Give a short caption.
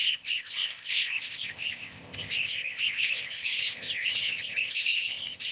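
A flock of budgerigars chattering and squawking, a dense, continuous twittering with no let-up.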